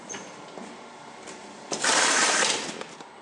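Hamrick T25 case taper's tape head sealing a carton: about one and a half seconds in, a loud hissing rasp of packing tape pulling off the roll and pressing onto the box lasts about a second, followed by a single sharp snap near the end.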